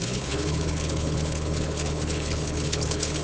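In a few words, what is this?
car engine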